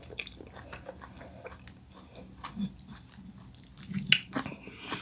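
Close-miked mouth sounds of eating bitterleaf soup by hand: wet chewing and lip smacks, with a run of small clicks. Sharper smacks stand out near three seconds in and a little past four seconds in.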